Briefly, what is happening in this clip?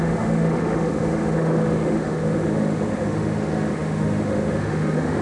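Helicopter flying overhead.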